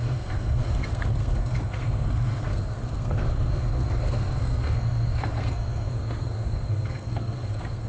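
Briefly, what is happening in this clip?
Wind rumbling on the microphone of a camera riding along on a moving bicycle, over a hiss of tyre noise, with faint scattered ticks from the trail surface.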